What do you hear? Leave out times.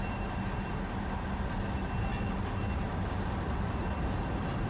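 Norfolk Southern manifest freight train's covered hopper cars rolling past, steel wheels squealing on the rails in a steady high tone, with shorter squeals coming and going over the low rumble of the cars.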